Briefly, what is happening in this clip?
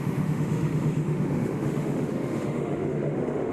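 PNR passenger train running across a steel truss railway bridge: a steady, loud noise of wheels on rails.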